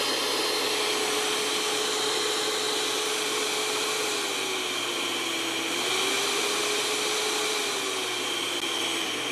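HOMEJOY 5-speed electric hand mixer running unloaded with its beaters spinning in the air, a loud steady motor whine at high speed after the turbo button is pressed. In the second half the pitch dips, rises again and steps down as the speed dial is turned, and it starts to wind down near the end.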